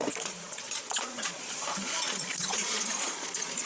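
Eating sounds: a handful of sharp clicks of chopsticks against a wooden soup bowl, with chewing in between.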